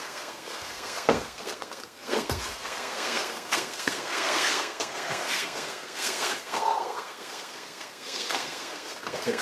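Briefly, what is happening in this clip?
Rustling of a heavy nylon parka and winter gear being taken off, with scattered knocks and clicks as mitts and a hat are hung on wall hooks.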